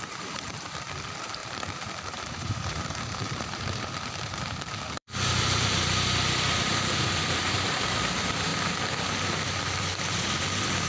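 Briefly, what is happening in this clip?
Heavy rain falling on a flooded street, a steady hiss.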